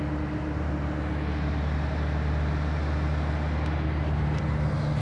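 Steady engine and road noise heard from inside a vehicle's cab while driving at highway speed, a continuous low hum. A few faint ticks come near the end.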